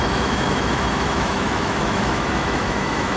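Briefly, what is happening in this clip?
Electric passenger trains rolling through a railway station: a steady noise of wheels on rails.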